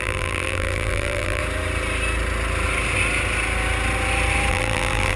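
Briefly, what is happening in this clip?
Go-kart engine heard from the kart itself at racing speed.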